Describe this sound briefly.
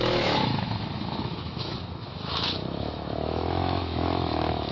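Trail dirt bike engine revving hard on a steep dirt slope, its pitch swinging up and down.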